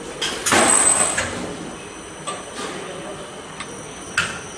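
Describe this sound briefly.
Automated parts-inspection machine running with a steady hum from its conveyor.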